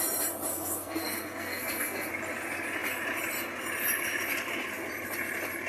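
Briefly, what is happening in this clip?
Freight train boxcars rolling past close by: a steady rumble and clinking rattle of the wagons on the rails.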